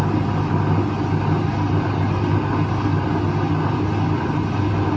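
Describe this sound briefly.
Bauknecht WAP9988 front-loading washing machine's drum motor running steadily, tumbling a wet, sudsy load of laundry during the wash phase: a steady low hum with the swish of the load.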